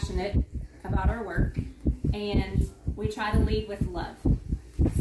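A woman speaking in a small room, with repeated short low thumps under her voice.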